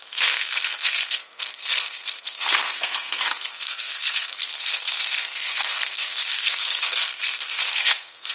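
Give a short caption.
Thin disposable plastic gloves crinkling and rustling with many small crackles as gloved hands knead and shape cookie dough around a marshmallow.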